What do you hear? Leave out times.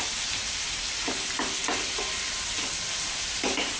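Chopped onions and fresh tomato chunks sizzling in butter in a non-stick kadai, stirred with a wooden spatula that knocks and scrapes against the pan several times.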